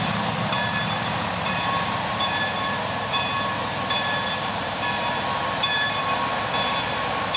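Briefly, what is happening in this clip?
New Hope & Ivyland No. 40 steam locomotive working slowly past with a steady hiss of steam.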